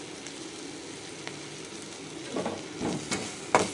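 Sautéed vegetables with coriander leaves sizzling in a metal kadai on a gas burner. After about two and a half seconds a steel spoon starts stirring them, scraping and knocking against the pan, loudest near the end.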